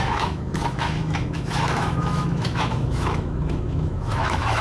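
Cardboard boxes being handled by gloved hands: a string of light scrapes, rustles and soft knocks as the boxes are lifted and slid across the table.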